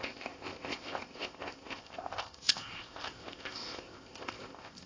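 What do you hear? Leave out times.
Close-miked eating: a person chewing and crunching mouthfuls of a cheeseburger and French fries, with many irregular sharp crunches and wet chewing sounds.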